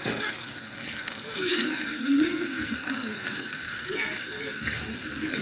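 Friction-powered toy monster truck's inertia gearbox whirring and ratcheting as the truck is pushed back and forth on a tile floor to spin up its flywheel, with a louder clatter just under one and a half seconds in.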